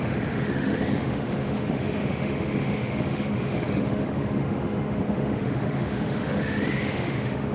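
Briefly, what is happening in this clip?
Motor of a small remote-control car whining in short bursts, its pitch rising and falling again and again as the throttle is worked, over a steady low hum and hiss.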